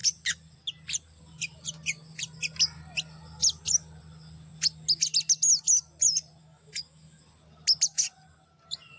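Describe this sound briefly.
Brown-throated sunbird (sogon) singing rapid, high 'cuit cuit' chirping phrases in repeated bursts, over a steady high thin whine.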